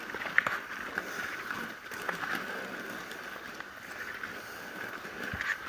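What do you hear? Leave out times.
Bicycle rolling along an asphalt bike lane: a steady rush of tyre and wind noise with a few sharp rattling clicks from bumps in the road.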